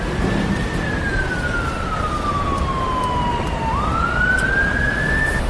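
Emergency vehicle siren wailing over a low traffic rumble: its pitch falls slowly for about three seconds, then rises quickly and stops near the end.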